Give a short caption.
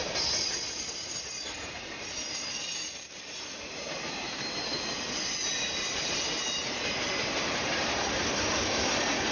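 Freight train cars rolling past at speed: a steady rumble of wheels on rail with clacking over rail joints.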